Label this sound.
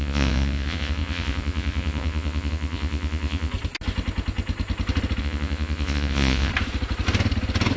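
ATV engine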